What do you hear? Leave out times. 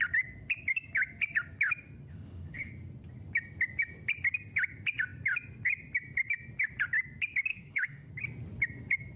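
Yellow-vented bulbul singing in long bouts of rapid, chattering, bubbling notes, one bout after another with short pauses between.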